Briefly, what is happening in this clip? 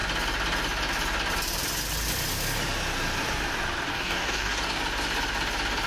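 Eicher 480 4WD tractor's diesel engine idling steadily.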